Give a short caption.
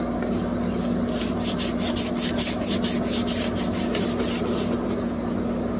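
A textured cleaning cloth being rubbed along a fridge's rubber door seal, a steady scrubbing and rubbing.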